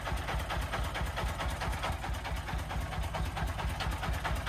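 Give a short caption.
Diesel engine of a three-wheeled công nông dump truck, modified to 40 hp, idling with an even, rapid knocking beat.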